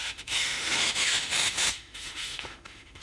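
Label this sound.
hand sanding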